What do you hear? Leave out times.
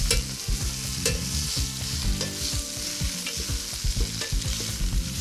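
Spinach sautéing in melted butter in a hot pan: a steady sizzle.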